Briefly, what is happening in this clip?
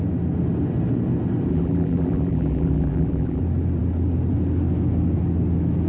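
Steady, loud cabin drone of a De Havilland Canada Dash 8's twin turboprop engines and propellers during the climb after take-off, heard from inside the cabin as a deep, even hum.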